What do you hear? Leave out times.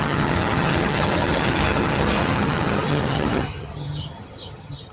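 A passing vehicle.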